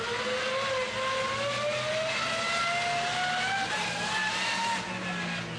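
Toyota HiAce rally van's engine accelerating hard out of a turn, its pitch climbing steadily for about five seconds before it lifts off near the end.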